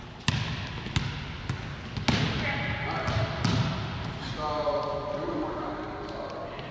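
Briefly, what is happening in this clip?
Volleyballs being struck and bouncing on a hardwood gym floor.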